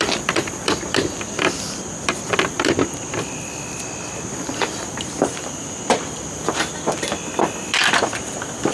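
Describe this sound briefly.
Irregular knocks and clicks as the camera is picked up, moved and set down by the work table, over a steady high drone of insects.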